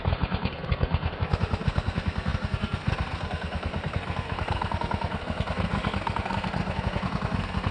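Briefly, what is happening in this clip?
Kawasaki KLR650's single-cylinder four-stroke engine running at low revs with a rapid, even thumping, as the motorcycle moves slowly across grass.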